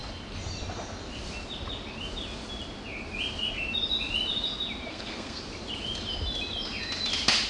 Soundscapes > Nature
032 BAMBOO AMBIENT BIRDS BAMBO'SQUEAKS BIRDS MOSQUITOE
ambient, bamboo, birds, mosquitoe